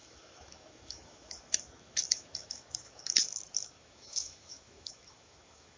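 A hooked smallmouth bass splashing and thrashing as it is lifted out of the water on the line. A run of short, sharp splashes and rattling clicks comes from about one to four seconds in.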